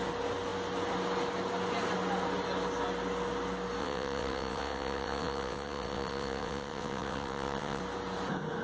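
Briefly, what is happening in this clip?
Light rail car's interior sound: a steady electrical hum with two held tones over even noise.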